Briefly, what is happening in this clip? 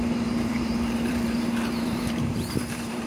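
Steady whine of a small 1/24-scale RC crawler's electric motor and gears as it crawls over gravel.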